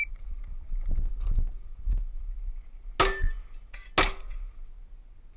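Competition shot timer giving one short high beep, then three handgun shots about three seconds later, roughly a second apart with a slightly longer gap before the third.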